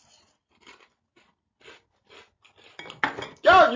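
A person biting and chewing food close to the microphone, heard as scattered faint short clicks and crunches. A loud voice comes in near the end.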